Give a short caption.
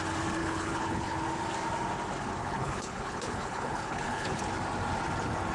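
Boat engine running steadily with wind and water noise, a low even hum under a hiss.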